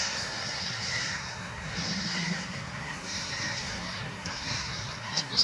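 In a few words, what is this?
reed bunting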